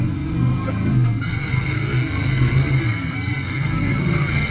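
Jet boat's engine running hard through river rapids, its low note rising and falling, over a rush of water and wind. A steady high tone comes in about one and a half seconds in.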